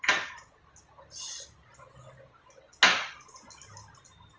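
Two sharp taps about two and a half seconds apart, with a brief soft swish between them, as a silicone pastry brush is dipped in sugar syrup and dabbed onto a sponge cake layer.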